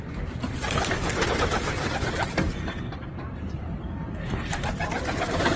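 Domestic pigeons cooing, with a couple of sharp clicks about half a second in.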